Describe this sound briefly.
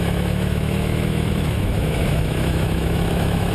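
Motorcycle engine running at road speed.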